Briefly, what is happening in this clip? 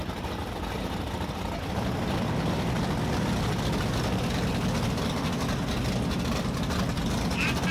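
Drag-racing V8s at the starting line.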